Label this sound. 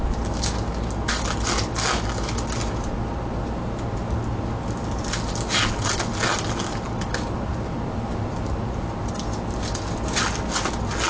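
card pack wrapper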